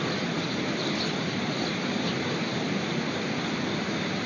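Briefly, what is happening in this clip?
Steady rushing of a valley stream after rain.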